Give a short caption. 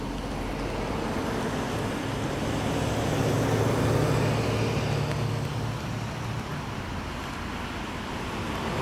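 Road traffic passing.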